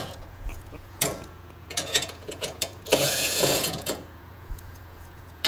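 Cordless drill/driver loosening a screw in a sheet-metal panel: scattered clicks and metal knocks, with a short run of the driver about three seconds in.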